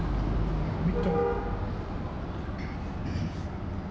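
A vehicle horn sounds once, briefly, about a second in, over a steady low rumble of road traffic.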